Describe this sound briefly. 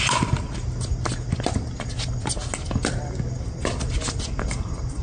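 Pickleball rally.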